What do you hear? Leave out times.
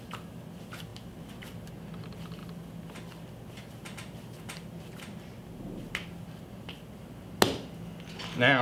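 Clay being wedged by hand on a plaster slab: quiet, irregular pressing and soft knocks as the ball is pushed down into itself over and over, over a steady low hum.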